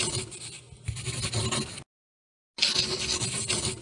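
Marker drawing on paper: scratchy pen strokes in quick succession. They stop about two seconds in, and after a short silence resume for about a second and a half.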